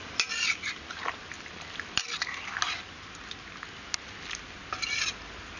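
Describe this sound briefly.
A spatula stirring chunks of tender jackfruit in a wet curry in an iron kadai, scraping against the pan in three short bouts, over a steady hiss.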